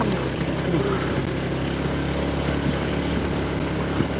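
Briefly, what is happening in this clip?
Motorcycle engine running steadily while riding along a rough dirt road.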